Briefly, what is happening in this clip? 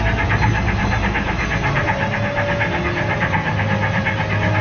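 Small amusement-park ride train running along its track: a steady rumble and rattle of wheels and drive, heard from the front of the train.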